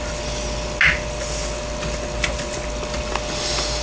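Small handling sounds of hand-tool work on the metal chassis of a 1/5-scale RC car as a screw is snugged up: one sharp click about a second in, then a few faint ticks.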